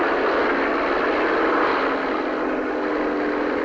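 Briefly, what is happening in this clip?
Four-engine Blériot 5190 flying boat at full power on its takeoff run across the water: a loud, dense engine roar.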